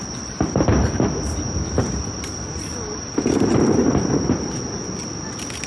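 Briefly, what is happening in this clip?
Fireworks display: several separate bangs.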